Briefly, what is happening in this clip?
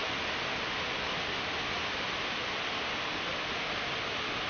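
Steady, even rushing hiss of floodwater.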